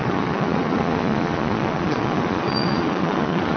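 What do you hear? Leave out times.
Heavy vehicle running steadily.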